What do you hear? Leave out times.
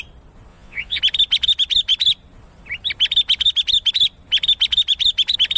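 Sooty-headed bulbul (kutilang) calls played as a bird-trapping lure.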